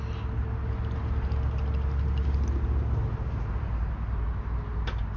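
A low, steady engine rumble with a faint steady hum above it, swelling towards the middle and easing off near the end.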